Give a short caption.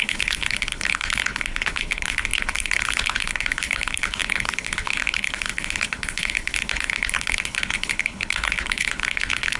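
Typing on a mechanical keyboard with Krytox-lubed Neapolitan tactile switches on a POM plate, under GMK keycaps: a dense run of key clacks.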